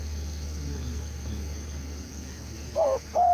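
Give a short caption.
Spotted dove cooing.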